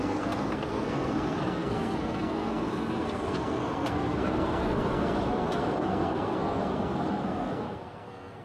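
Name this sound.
tractor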